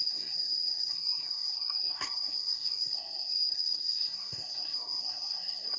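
Insects chirring in one steady, unbroken high-pitched drone, with a single sharp knock about two seconds in.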